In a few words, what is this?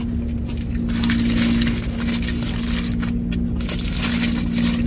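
paper wrapper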